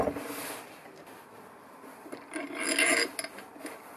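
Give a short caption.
Steel tubes, nuts and washers clinking and clattering as they are handled and slid onto threaded steel rods by hand, in irregular small knocks and rattles.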